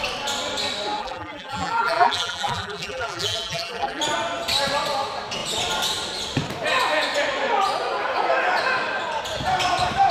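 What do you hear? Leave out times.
Gymnasium noise during a basketball game: many voices from players and spectators talking and calling out, with a basketball bouncing on the hardwood floor, all echoing in the hall.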